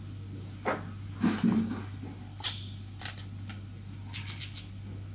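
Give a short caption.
Small plastic and metal RC crawler axle parts being handled and fitted together by hand.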